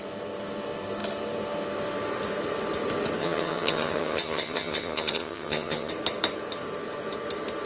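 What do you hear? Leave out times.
Hand hammer striking red-hot steel on an anvil as the bar is bent into a loop.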